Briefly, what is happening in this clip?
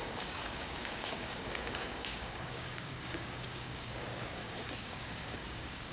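Steady high-pitched drone of insects in summer woods.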